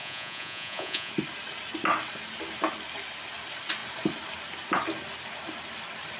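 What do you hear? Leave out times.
Samosas deep-frying in hot ghee: a soft steady sizzle with frequent sharp pops and clicks as a wooden spatula stirs and turns them in the pan.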